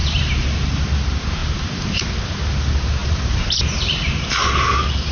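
Woodland ambience: small birds chirping now and then over a steady low rumble. About two seconds in there is a sharp click as a pocket lighter is struck, and a short hiss near the end.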